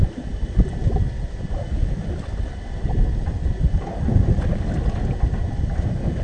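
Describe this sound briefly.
Wind buffeting the microphone in gusts, with choppy lake water slapping the hull of a small aluminium boat, and a faint steady high whine underneath.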